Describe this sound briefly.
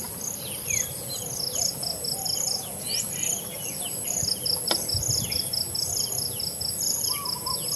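Outdoor forest ambience: insects chirping in a fast, even pulse over a steady high-pitched whine, with scattered short bird chirps.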